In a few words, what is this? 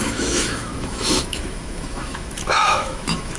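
slurping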